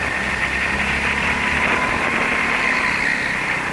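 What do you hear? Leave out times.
Go-kart running at speed, heard from onboard: a steady noisy drone with a thin whine that drifts up and down in pitch.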